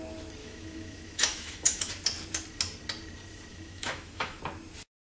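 A series of sharp, irregular clicks and knocks, about a dozen over three seconds, over the faint lingering tone of a distant train horn. The sound cuts off abruptly near the end.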